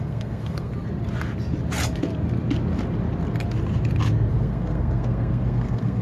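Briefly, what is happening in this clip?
Cats crunching dry kibble, with scattered crackly clicks.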